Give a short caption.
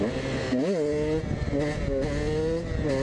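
KTM EXC 125 two-stroke dirtbike engine revving under way.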